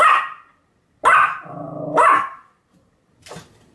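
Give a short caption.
A Pomeranian barking repeatedly.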